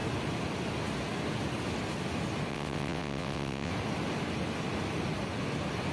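Loud, steady rushing noise with no distinct events, strongest in the low range.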